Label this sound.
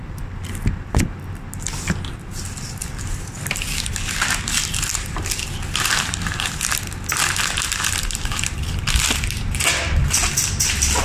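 paper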